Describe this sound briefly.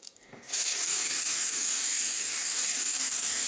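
A few faint light clicks.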